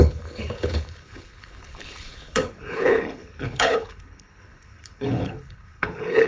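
Steel ladle stirring a watery dal sambar in a non-stick pan, scraping and clinking against the pan in several separate strokes about a second apart. A dull knock comes shortly before the stirring.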